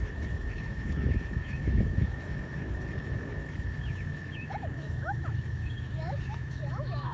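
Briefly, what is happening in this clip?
A steady high chorus of spring peepers.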